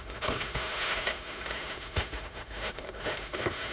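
Foam core board panels handled and folded up along scored lines, with soft rustling, one sharp tap about half a second in and a few softer knocks after.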